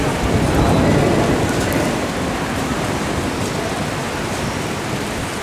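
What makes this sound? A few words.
rain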